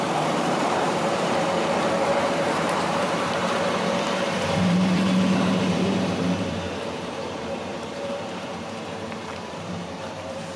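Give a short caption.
A single sharp bang.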